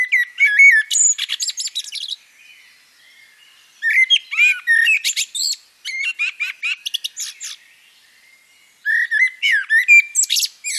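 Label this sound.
songbird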